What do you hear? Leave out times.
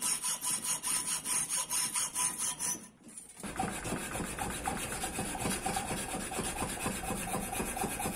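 Hand tool scraping over a metal knife part in rapid back-and-forth strokes, as in filing or hand sawing.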